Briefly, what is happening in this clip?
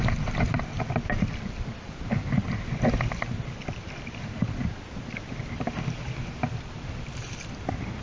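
Water splashing and sloshing around a landing net as a hooked grilse is played in to be netted, with sharp knocks and clicks scattered through it.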